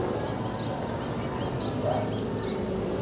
Santiago de Cuba, calle cerca del carpintero